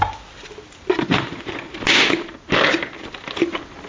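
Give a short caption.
Scattered knocks and scrapes of an axe head being handled on a wooden workbench.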